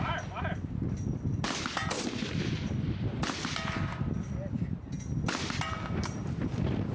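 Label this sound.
rifle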